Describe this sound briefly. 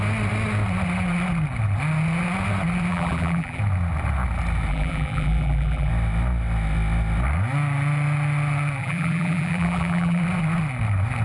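HPI Baja 5B 1/5-scale RC buggy's two-stroke petrol engine, heard close up from on board, revving up and down over and over as the throttle is worked.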